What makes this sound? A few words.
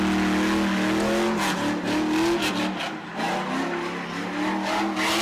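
car engine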